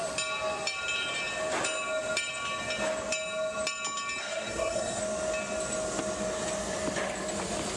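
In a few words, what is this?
steam locomotive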